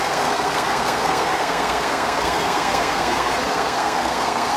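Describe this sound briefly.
Several postwar Lionel Alco F-A2 toy diesel locomotives running at once: a steady rolling whir of their electric motors and metal wheels on three-rail track, with no breaks or changes.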